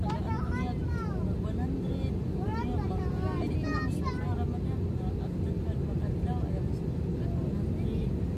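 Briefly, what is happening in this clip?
Airliner cabin noise in flight: a loud, steady, low rumble that never changes in level. Voices come and go over it.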